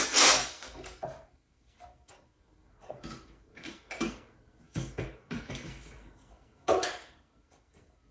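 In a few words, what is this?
drill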